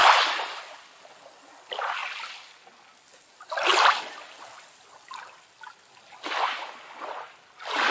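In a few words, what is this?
sea waves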